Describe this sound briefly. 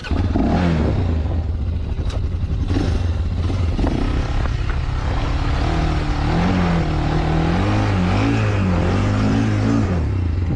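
Quad (ATV) engine revving hard under load as it is driven up out of a dirt trench, its pitch rising and falling repeatedly.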